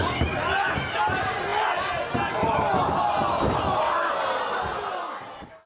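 Wrestlers' bodies slamming onto the ring mat in repeated thuds, under shouting voices and crowd noise. The sound fades out just before the end.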